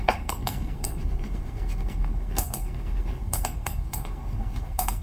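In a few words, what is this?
keyboard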